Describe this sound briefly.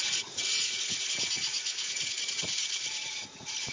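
Small mandrel-mounted grinding disc grinding a forged steel keris blade: a loud, steady, high hiss with a faint whine.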